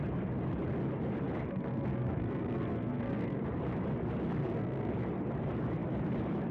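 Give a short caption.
Loud steady rumble and hiss of an R160B subway train with Siemens propulsion moving alongside the platform.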